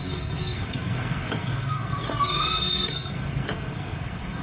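Butcher's knife chopping bone-in chicken pieces on a wooden block: about seven sharp, irregularly spaced chops, the last one loudest, over a steady background hum.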